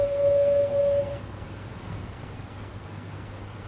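A single steady mid-pitched tone lasting under two seconds: the Ferranti Pegasus computer's signal that a stage of its operation is complete, heard from an old film soundtrack played over a hall's loudspeakers. A low steady hum and hiss continue after it.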